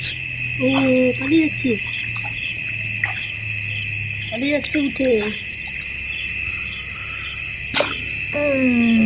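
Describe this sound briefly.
Night insect chorus: a steady high trill with a regular, faster pulsing chirp above it, with a few short calls or voices breaking in now and then.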